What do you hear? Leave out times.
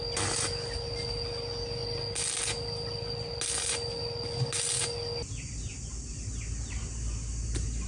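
Arc welding on a steel roof frame.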